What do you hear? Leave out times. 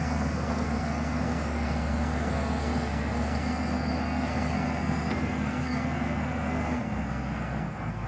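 JCB crawler excavator's diesel engine running steadily while the machine works its boom and swings.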